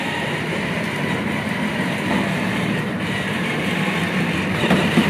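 Battery-powered ride-on toy car, a blue Chevy Bel Air replica, driving along: a steady whir from its electric motor and gearbox, with its hard plastic wheels rolling on a concrete floor. It starts abruptly a moment in.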